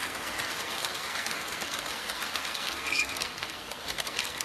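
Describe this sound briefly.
Model train running on sectional track: a steady small-motor whir with rapid clicking from the wheels on the rail joints.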